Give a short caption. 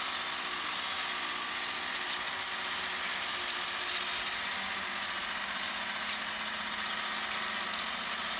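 John Deere 6155R tractor's six-cylinder diesel running steadily under load, pulling a four-furrow Kverneland reversible mouldboard plough and Packomat furrow press through the soil. A few sharp clicks stand out over the steady engine sound.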